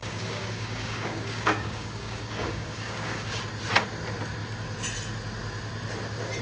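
Steady rushing of a stone bread oven's gas burner flame over a constant low hum, with two sharp clacks about two and a half and nearly four seconds in.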